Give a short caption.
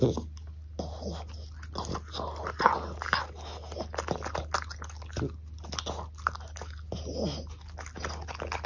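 French bulldog biting and chewing meat-stuffed okra: crisp crunches and wet chewing in irregular bursts, over a faint steady low hum.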